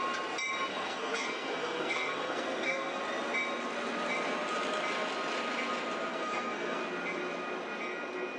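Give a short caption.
Coaster commuter train's diesel locomotive running into the station and passing close by, with bilevel coaches rolling behind.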